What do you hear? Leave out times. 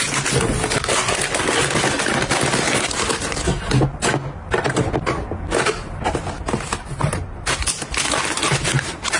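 Plastic snack packets crinkling and rustling as they are handled and stood on a shelf, with sharp clicks and light knocks as small metal tins are set down.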